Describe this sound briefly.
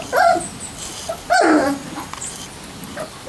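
Giant schnauzer puppies whimpering and squeaking in many short high calls.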